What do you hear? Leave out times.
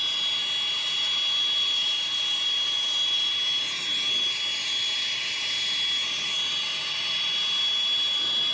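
Torch flame hissing steadily as it heats a copper refrigerant line joint for silver soldering, with a steady high whistle over it.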